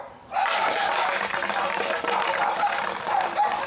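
Skateboard wheels rolling over rough asphalt close to the ground: a continuous gritty rumble with fine ticks that starts abruptly about half a second in.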